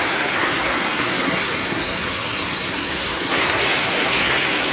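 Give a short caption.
Shallow stream of water running steadily over rocks in small cascades.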